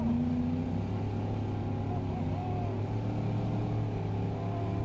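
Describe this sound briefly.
Race car's engine heard from inside the cabin while driving on ice.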